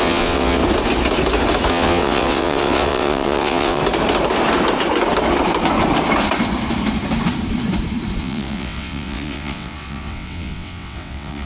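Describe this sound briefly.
Diesel locomotive and passenger coaches of an express train passing close by at speed, with a loud, dense clatter of wheels over the rail joints.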